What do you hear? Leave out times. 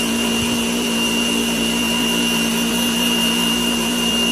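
Electric pressure washer's motor and pump starting with a rising whine and running steadily under load, with the hiss of the water jet from a zero-degree nozzle.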